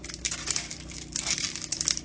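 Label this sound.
booster pack wrapper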